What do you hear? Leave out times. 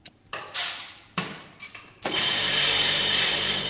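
A few short clicks and rattles.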